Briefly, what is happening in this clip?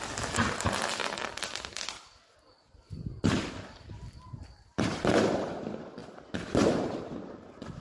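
Fireworks display.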